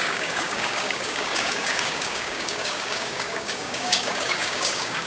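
Steady hiss of rushing water, like surf on a beach, with a few short clicks about three and a half seconds in.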